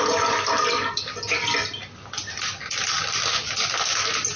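Milk pouring from a plastic packet into a steel saucepan, a thin stream splashing into the milk already in the pan. The pour thins out about two seconds in, leaving small drips and the crinkle of the packet being squeezed.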